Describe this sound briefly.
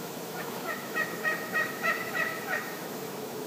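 Wild turkey calling.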